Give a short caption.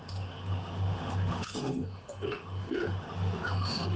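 Close-up chewing and crunching of spicy Doritos tortilla chips and a ham sandwich.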